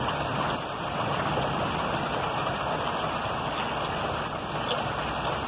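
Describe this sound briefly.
Steady rain falling during a thunderstorm, an even hiss.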